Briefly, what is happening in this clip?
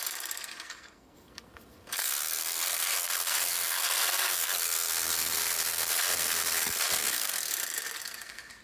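Makita hammer drill on hammer-only setting hammering a copper earth rod down into the ground, in three long steady runs with two short pauses.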